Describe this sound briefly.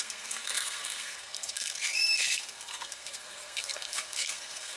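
Rustling and crackling of stiff artificial fern fronds and plastic flowers being handled and pushed into place, heard as irregular sharp clicks.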